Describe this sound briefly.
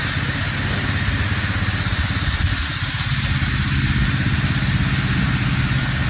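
Small engine of an irrigation water pump running steadily at constant speed and driving a sprinkler gun, with a faint hiss of spraying water.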